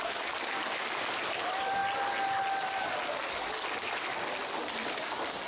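Audience applauding, a steady patter of many hands clapping in a large hall.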